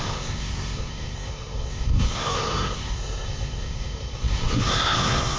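Two short huffs of breath from a small dog play-fighting with a hand, about one and a half and four and a half seconds in, each with a low thump close to the phone.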